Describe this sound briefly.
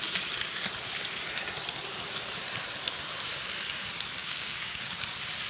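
Bachmann HO-scale SD45 model locomotive and its freight cars rolling past close by on plastic-roadbed track: a steady rattling rumble with many small clicks.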